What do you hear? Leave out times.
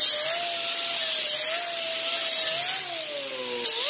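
A power tool spinning a Roloc bristle disc against the bare metal of a motorcycle fuel tank, brushing a swirl pattern into it. Its whine sags in pitch and recovers each time the disc is pressed in, over a scratchy hiss.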